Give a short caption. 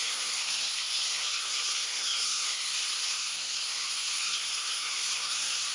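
Makita 9553B angle grinder switched on: its motor starts abruptly and runs steadily at full speed.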